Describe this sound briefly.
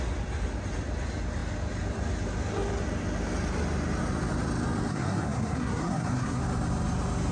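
Freight train rolling past, its wheels running on the rails.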